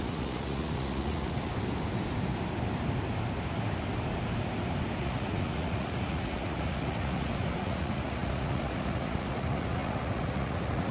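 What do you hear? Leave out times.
Steady rushing roar of Nevada Fall's falling water.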